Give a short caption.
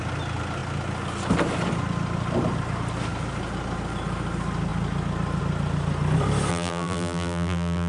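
Four-wheel-drive vehicle's engine working at low revs as it crawls over off-road terrain, its note rising and falling with the throttle, with a few sharp knocks along the way.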